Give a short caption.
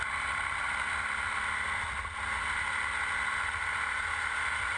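Formula Vee race car's air-cooled Volkswagen flat-four engine running hard at racing speed, recorded by the car's onboard camera.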